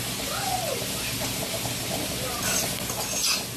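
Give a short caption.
Chopped onions frying in butter in an electric skillet, a steady sizzle.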